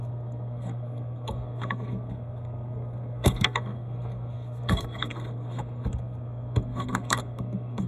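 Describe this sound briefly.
Irregular metal clinks and knocks as a pry bar levers the rusty lower U-joint of a Silverado intermediate steering shaft off the steering gear. A steady low hum sits underneath.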